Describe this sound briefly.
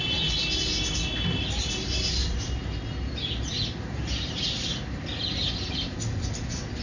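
Small birds chirping in many short bursts.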